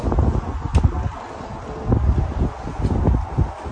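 Wind buffeting a phone's microphone outdoors, an uneven gusty rumble with a sharp click about a second in.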